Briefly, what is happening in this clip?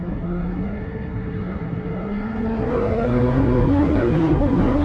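Sport motorcycle engine heard from on board at track speed.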